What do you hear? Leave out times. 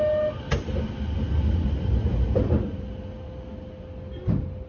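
Kobe Municipal Subway 1000-series train.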